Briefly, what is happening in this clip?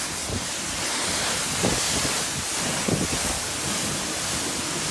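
High-pressure car-wash wand spraying wax solution onto a car's glass and body panels.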